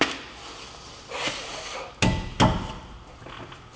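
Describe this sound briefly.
Brake rotor and hub assembly being rocked and tugged by hand on the front of a 2011 Dodge Durango, clunking metal on metal as the hub is worked loose.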